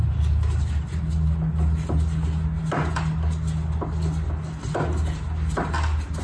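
A screwdriver clicks and taps against the metal hardware of a Kwikset door knob, with two sharp clicks about three and five seconds in and a few fainter ones. A steady low hum runs underneath.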